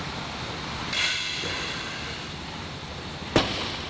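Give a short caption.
A loaded barbell with bumper plates (135 lb) dropped to the gym floor after a squat snatch.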